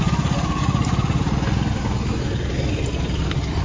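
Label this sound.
diesel engine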